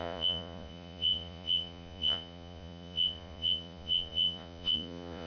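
Microwave oven keypad beeping as buttons are pressed: about ten short high beeps, each with a key click, at irregular intervals. A steady rushing noise dies away at the start, and a low hum comes on near the end.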